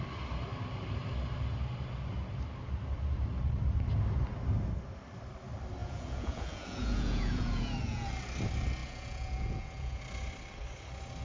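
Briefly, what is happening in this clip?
Buses and a lorry at a roadside bus stop: heavy diesel engines rumbling, with falling whines as vehicles slow, and a double-decker bus standing with its engine running.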